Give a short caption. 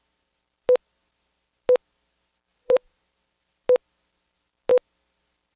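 Countdown leader beeps on a broadcast program slate.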